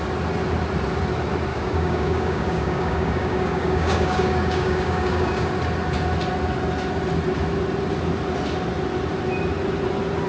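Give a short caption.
Steady mechanical hum with a constant low tone over a rumble, and a few faint clicks.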